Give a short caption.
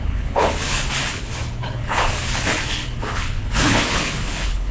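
Plastic stretch wrap rustling and a wooden shipping crate's slats scraping as the crate is pulled apart by hand, in several separate short rasps.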